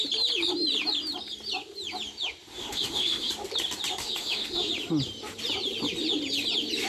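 A group of week-old chicks peeping continuously, each peep short, high and falling, with lower pigeon coos underneath.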